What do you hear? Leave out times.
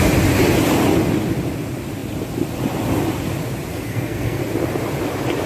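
Sea surf and wind.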